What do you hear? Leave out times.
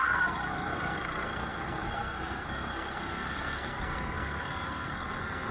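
Racing kart engine running hard, heard from onboard, its pitch rising slowly along the straights.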